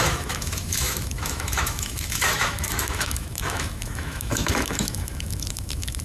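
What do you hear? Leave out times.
A metal baking tray being slid out of an oven by a hand in a cloth: a few short scraping, rattling noises.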